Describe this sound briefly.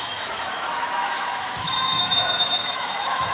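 A volleyball bounced on a gym floor.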